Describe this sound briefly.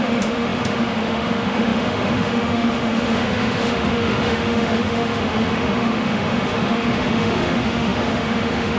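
Steady mechanical hum with a constant rushing hiss that does not change, and a few faint light clicks now and then.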